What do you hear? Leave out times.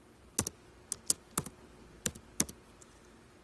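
Typing on an HP laptop keyboard.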